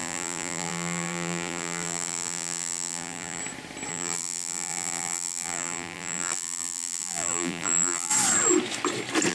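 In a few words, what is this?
model airplane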